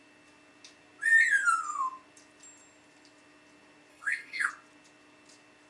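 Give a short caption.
African grey parrot whistling and calling.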